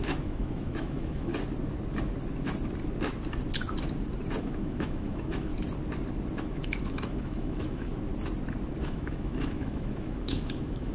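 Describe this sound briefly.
A person chewing pasta and meatball with the mouth close to the microphone, making many small irregular mouth clicks.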